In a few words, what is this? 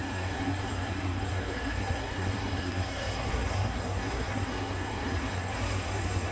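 CNC lathe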